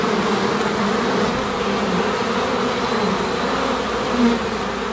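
Honeybees buzzing: a steady hum of many bees with a wavering pitch, swelling briefly about four and a half seconds in and fading near the end.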